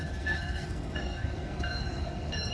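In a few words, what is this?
freight train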